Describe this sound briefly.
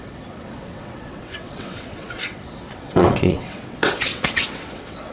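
A heavy thud as an electric motor's stator housing is set down on a wooden workbench.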